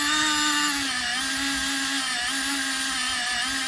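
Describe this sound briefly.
Electric motor and gearbox whine of a scale RC tow truck pulling a loaded trailer, heard close up from a camera mounted on the truck. The whine is steady, wavering slightly in pitch with the throttle.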